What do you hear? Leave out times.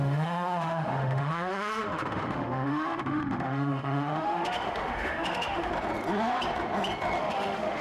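Toyota Yaris WRC rally car's 1.6-litre turbocharged four-cylinder engine revving hard. Its pitch climbs and drops in steps as it shifts up and down through the gears, with short sharp cracks in between.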